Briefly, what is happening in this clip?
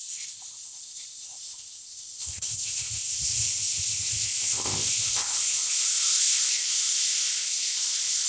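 Fat sizzling in a hot frying pan on a gas stove.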